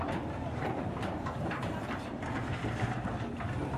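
Hydraulic excavator's diesel engine running steadily under load, with many short knocks and clatters of debris as it breaks up the market stalls.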